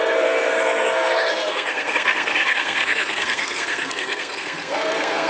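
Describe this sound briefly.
Sound-equipped MTH HO-scale steam locomotive sounding its recorded steam whistle.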